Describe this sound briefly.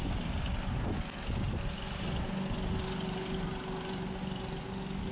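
Wind buffeting the microphone in uneven gusts.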